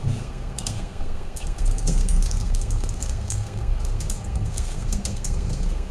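Typing on a computer keyboard: a run of quick, irregular key clicks over a low steady hum.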